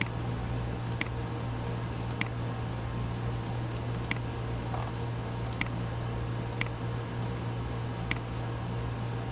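Computer mouse clicking about seven times at uneven intervals, single sharp clicks, over a steady low hum.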